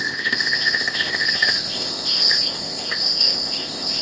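Crickets chirping: a steady, pulsing high trill with a lower trill that stops about two seconds in, after which short chirps repeat roughly twice a second.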